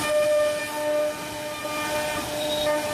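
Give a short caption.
CNC router spindle whining steadily as its bit carves into a wooden door panel, over the hiss of the cut. The pitch holds steady while the cutting noise swells and eases irregularly.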